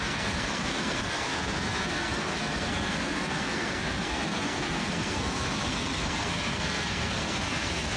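Steady roar of rushing water, even in level throughout, with some low rumble of wind on the microphone.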